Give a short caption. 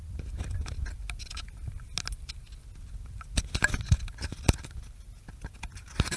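Handling noise from a camera moving through brush: rustling and scraping of leaves and twigs, with scattered sharp knocks and snaps over a low rumble.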